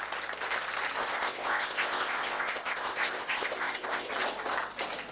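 A crowd applauding: dense, steady clapping that thins toward scattered claps near the end.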